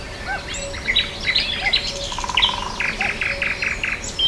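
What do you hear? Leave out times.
Several wild birds singing at once.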